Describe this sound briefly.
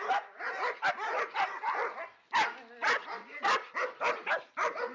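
Dogs barking: a few separate barks with a short break.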